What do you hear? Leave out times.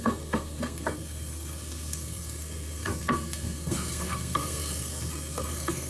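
A kitchen knife chopping enoki mushrooms on a wooden cutting board.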